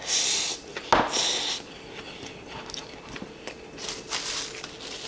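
A person eating from a rice bowl with chopsticks: a mouthful taken and chewed, the mouth noises coming in short spells, with one sharp click about a second in.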